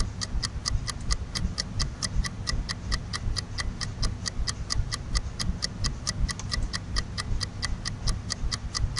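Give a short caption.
Steady, evenly spaced ticking over a low hum, with one brief high rising chirp late on.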